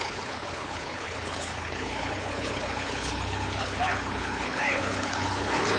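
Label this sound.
tractor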